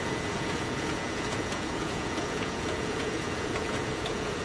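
Steady drone of an MV-22B Osprey's engines and proprotors heard from inside the cargo bay with the rear ramp open, mixed with rushing air, with a few faint ticks near the middle.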